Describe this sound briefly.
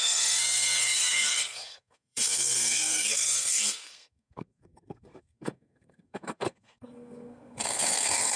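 Angle grinder cutting a square steel tube in two runs.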